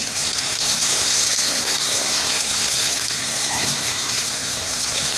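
Chicken shami kabab patties frying in hot oil in a steel pan: a steady sizzle with many fine crackles.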